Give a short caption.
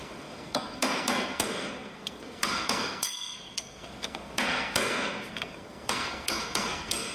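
Hammer blows on a steel drift driving the old seal and bearing outer race out of a rear-axle bearing housing held in a vise.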